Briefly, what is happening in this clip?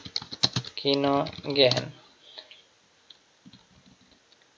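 Typing on a computer keyboard.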